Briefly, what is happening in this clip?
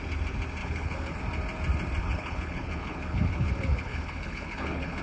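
Mobile crane's diesel engine running steadily while it holds a heavy load aloft.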